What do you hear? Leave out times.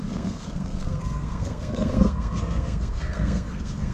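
Stray cat purring loudly right at the microphone while it is stroked, a steady fast rumble, with a few soft brushing sounds from the hand rubbing its fur.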